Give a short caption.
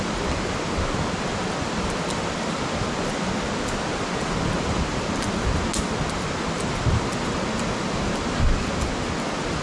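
Wood fire crackling.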